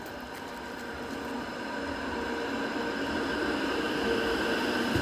Sound effects > Vehicles
A tram passing by in Tampere, Finland. Recorded on an iPhone 16's built-in microphone. This clip is recorded for the COMP.SGN.120 Introduction to Audio and Speech Processing course project work in Tampere University.
public-transport, city, tram